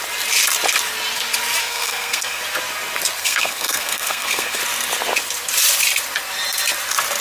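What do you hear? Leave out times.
Rustling and crackling of stiff artificial fern fronds and plastic flowers being handled and pushed into place, heard as irregular sharp clicks.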